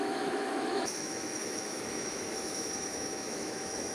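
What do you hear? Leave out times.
Steady whine and hum of airfield machinery around a parked E-3A AWACS aircraft, with a constant tone over a noisy drone.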